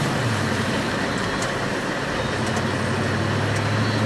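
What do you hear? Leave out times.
Vehicle engine and road noise heard from inside the cab while driving.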